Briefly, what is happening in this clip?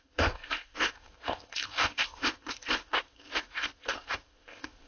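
A person chewing food in a quick run of sharp mouth clicks.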